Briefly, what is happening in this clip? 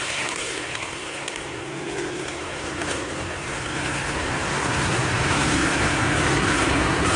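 KATO N-gauge model electric train running on the layout track: a motor whine that wavers and drifts slowly in pitch, over a rolling rumble of wheels on rail.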